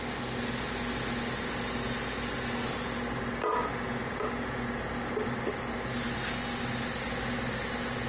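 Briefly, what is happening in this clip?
Hand-tool work on a Sea-Doo Spark engine under rebuild: a few sharp metal clinks.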